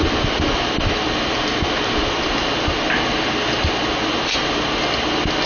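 Computer mouse clicking: scattered single clicks at an irregular pace, quiet, with one short hiss a little past the middle.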